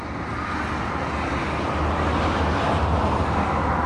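Wind rushing over the microphone: a steady hiss with a low, uneven rumble.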